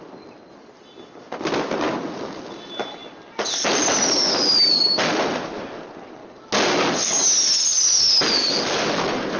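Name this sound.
fireworks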